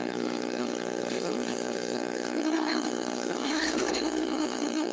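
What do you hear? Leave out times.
Robel petrol-engined rail drilling machine running steadily as its bit bores a hole through the web of a steel rail.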